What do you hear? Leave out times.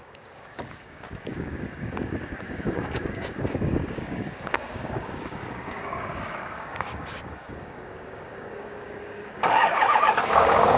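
Cold start of a 2012 Ford F-350's V8 engine: scattered clicks and rustling.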